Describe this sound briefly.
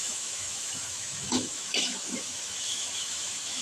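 Tempe and sawi greens sizzling steadily in a frying pan as they are stir-fried, with a spatula knocking and scraping against the pan in irregular clusters.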